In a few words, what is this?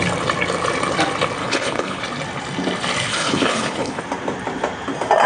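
pouring water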